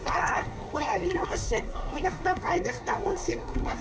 a woman sits on the ground, with a little wooden box and an old magazin, and talks very fast and intense and without a break.
(Sony D50, DPA4060)
Marrakesh, Morocco, 26 February 2014, 16:25